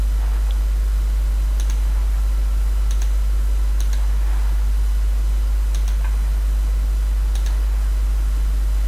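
Computer mouse button clicking about five times, a second or two apart, each a quick double tick of press and release, as points of a lasso selection are placed. A steady low electrical hum runs underneath.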